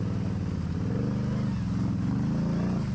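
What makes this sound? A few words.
ATV engine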